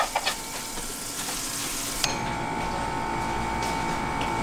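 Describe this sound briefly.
Chicken and rice sizzling in a frying pan, stirred with metal tongs.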